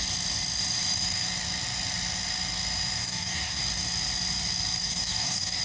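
Jazzy 1103 Ultra power wheelchair's brushed DC drive motor and gearbox running steadily on battery power, a steady high whine over a low hum. The motor, seized by rust between rotor and stator, turns freely again after cleaning.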